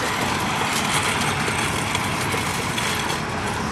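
Metal shopping cart rolling over asphalt, its wheels and wire basket rattling steadily.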